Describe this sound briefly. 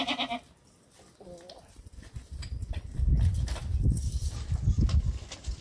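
Goats bleating.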